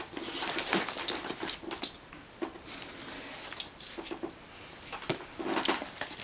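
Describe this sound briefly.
Cardboard shipping box being cut open with a folding knife and unpacked: tape tearing, cardboard scraping and paper rustling in irregular bursts.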